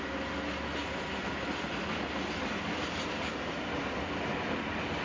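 Empty flat freight wagons rolling past, a steady rumble with the clatter of their wheels over the rail joints.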